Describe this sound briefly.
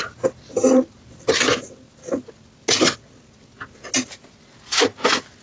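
Metal ladle clinking and scraping against a steel pot and clay bowls as hot rice pudding is ladled into terracotta bowls, with scattered sharp knocks of the bowls being handled and set down on a tray.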